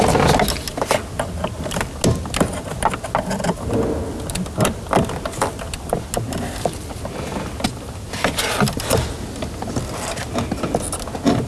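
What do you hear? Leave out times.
Small plastic clicks and rattles as a metal pick and gloved hands work the locking tabs of a fuel pump relay in the under-dash relay box.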